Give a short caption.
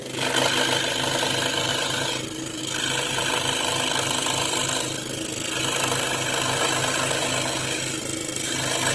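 Ryobi 405 mm scroll saw running at full speed, its reciprocating blade cutting a circle in wood.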